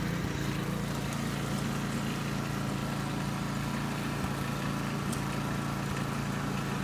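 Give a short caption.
Ride-on lawn mower engine running at a steady speed while the mower is driven over grass.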